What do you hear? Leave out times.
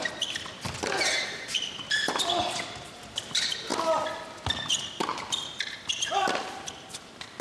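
Tennis rally on an indoor hard court.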